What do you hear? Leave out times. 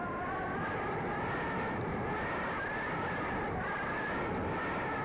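Onboard sound of a Sky Surfer electric RC glider in flight: the motor and propeller whine.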